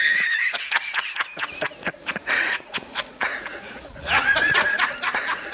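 A man laughing hard in rapid, repeated ha-ha pulses, with a high squeaky note at the start and again about four seconds in.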